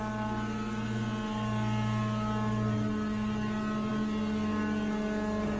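Leaf blower running at a steady speed with a steady whine while blowing construction dust off a tiled floor; its pitch rises just at the end as it speeds up.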